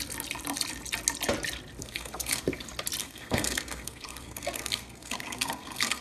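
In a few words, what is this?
liquid pouring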